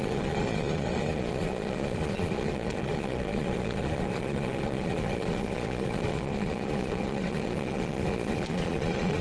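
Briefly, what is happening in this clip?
Embraer 190 jet's turbofan engines and cabin noise heard from inside the passenger cabin while taxiing at low power: a steady low hum with a thin, constant high tone over it.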